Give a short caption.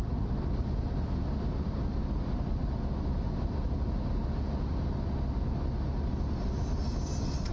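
Steady road noise inside a moving car's cabin at highway speed: an even, heavy low rumble of tyres and engine.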